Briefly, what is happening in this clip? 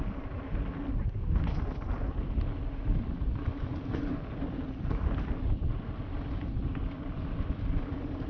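Mountain bike ridden fast down a rough dirt trail, heard from a helmet-mounted camera: wind rushing over the microphone, tyres on dirt, and the bike rattling and knocking over bumps.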